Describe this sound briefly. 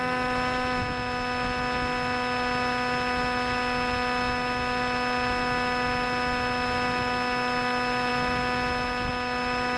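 Electric pusher motor and 10x6 folding propeller of an FX-61 Phantom flying wing running steadily in flight, a loud whine with many overtones.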